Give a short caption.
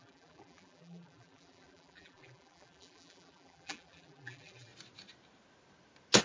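Scattered sharp clicks and taps of a soldering iron and rubber desoldering bulb being worked against a vintage radio chassis while old capacitors are desoldered.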